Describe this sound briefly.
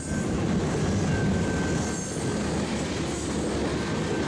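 Freight cars rolling past close by: a steady clatter of steel wheels on the rails. A thin, high wheel squeal comes and goes over it.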